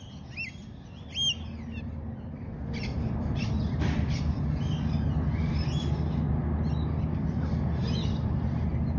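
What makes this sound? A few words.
lorikeet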